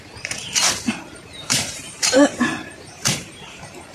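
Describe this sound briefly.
Small long-handled hoe chopping into soil and dry bamboo leaf litter to dig out a bamboo shoot.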